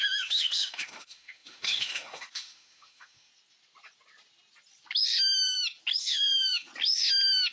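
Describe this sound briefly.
A domestic hen being caught: a flurry of wing flapping and scuffling.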